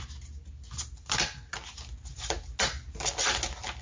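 Tarot cards being handled and set down: several short, soft taps and slaps of card on card and on the table, spaced irregularly.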